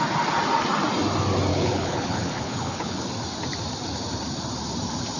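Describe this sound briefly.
Low road and traffic noise.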